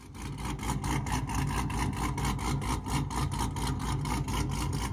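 An engine running with a steady, rhythmic exhaust beat of about seven pulses a second, cutting in suddenly and holding at an even level.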